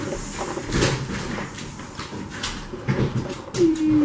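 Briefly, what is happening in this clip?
Diced pieces tipped and pushed off a flexible plastic cutting mat into a salad bowl: a run of light taps and clicks as they drop and the mat knocks.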